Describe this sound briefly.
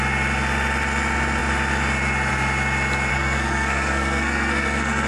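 Paragliding tow winch engine running steadily, hauling in the tow line under load as a tandem paraglider climbs; its pitch drifts a little.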